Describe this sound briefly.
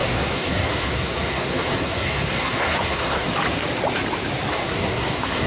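Small lake waves lapping and splashing against shoreline rocks among reeds.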